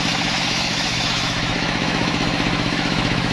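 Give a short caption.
Homemade bench circular saw running steadily and ripping wooden planks, its cutting sound brightening and easing off several times as boards pass through the blade.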